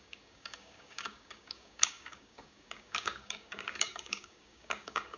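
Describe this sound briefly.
Plastic Lego bricks and minifigures clicking and clattering as they are handled and moved about: a string of irregular sharp clicks.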